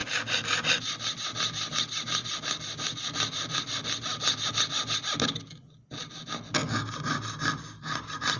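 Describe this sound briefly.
Jeweler's saw blade cutting through thin metal sheet in quick, steady back-and-forth strokes, piercing out the background of an engraved design.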